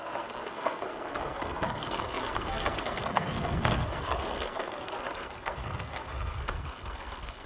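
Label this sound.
tricycle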